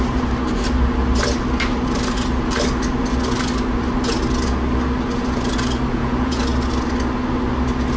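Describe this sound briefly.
Short, scattered clicks and whirs of a micro servo driving a model plane's aileron back and forth as a servo tester's knob is turned, over a steady low hum.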